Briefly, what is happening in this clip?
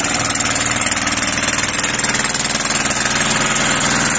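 Small single-cylinder diesel boat engine running steadily, its note shifting a few times as its load changes.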